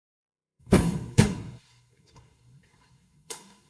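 Two loud knocks on a dormitory door, about half a second apart, about a second in; near the end a sharp clack as the door's small metal viewing flap is opened.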